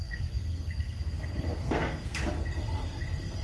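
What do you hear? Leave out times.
Steady, high insect drone over a low rumble.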